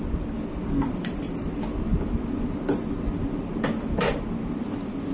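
Scattered light clicks and taps from handling fabric and sewing tools, about six in all, the loudest about three and four seconds in, over a faint steady hum.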